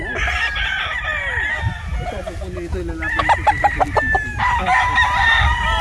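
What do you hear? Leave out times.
Many gamecocks crowing over one another, with clucking between the crows.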